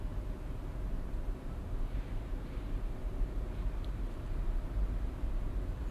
kleine nebengasse am sonntag nachmittag im herbstwind, blättern fliegen und rascheln, wenige passanten, die lüftung der tiefgarage
soundmap nrw
social ambiences/ listen to the people - in & outdoor nearfield recordings
kolpinghaus, garagenzufahrt